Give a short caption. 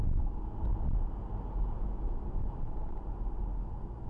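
Car driving slowly on a suburban street, heard from inside the cabin: a steady low rumble of engine and tyre noise.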